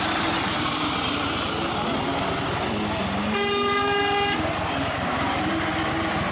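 Six-wheeled army truck's engine running and pulling away, its pitch rising and falling. Midway a vehicle horn gives one steady toot of about a second.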